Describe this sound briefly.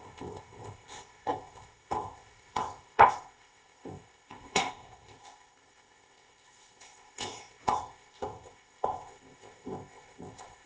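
A cleaver chopping fresh coriander on a bamboo cutting board. It starts with a quick run of light chops.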